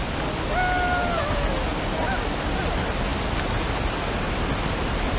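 Steady rushing outdoor noise, even and unbroken, with a short faint high-pitched call about half a second in and another at the very end.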